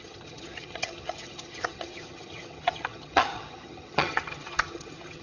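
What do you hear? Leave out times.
Silicone spatula stirring thick mung bean paste in a nonstick frying pan as the mooncake filling is cooked down, giving faint scraping and irregular soft clicks and knocks.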